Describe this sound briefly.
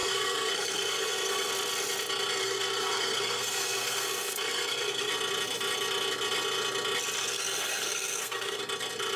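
Bench belt-and-disc sander running steadily, with repeated short grinding rasps as the cut end of a steel bolt is touched to the sanding disc. It is taking the burr off the bolt's cut edges so the bolt will start in the threads without stripping.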